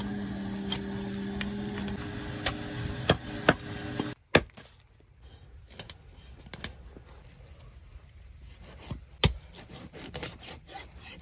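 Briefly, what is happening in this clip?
A large knife cutting through the fins and flesh of a big singhara catfish on a wooden chopping stump, with repeated sharp knocks of the blade against the wood and scraping.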